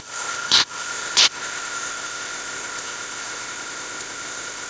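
Cockpit headset intercom feed: three short crackling bursts in the first second and a half, then steady hiss with a faint high whine, the engine itself not coming through.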